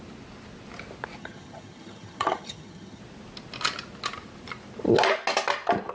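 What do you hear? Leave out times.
Clicks and knocks of a handheld blender being taken apart: the plastic housing halves and the metal motor handled and set down on a wooden board.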